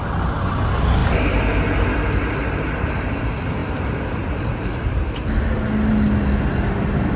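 Outdoor road ambience: a steady rumble of traffic passing on the road.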